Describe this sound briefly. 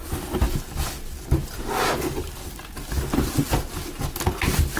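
Cardboard toy box being opened and handled by hand: scattered taps, scrapes and rustles of cardboard and packaging.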